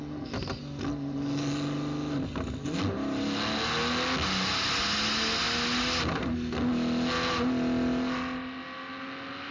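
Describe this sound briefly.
Porsche GT2 RS twin-turbo flat-six with a titanium straight-pipe exhaust, run hard through the gears. The pitch climbs and drops again and again, with sharp cracks at the shifts.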